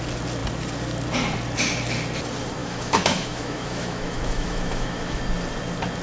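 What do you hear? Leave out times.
Steady hum of food-stall kitchen equipment, with a few light knocks and clatters of food preparation scattered through it.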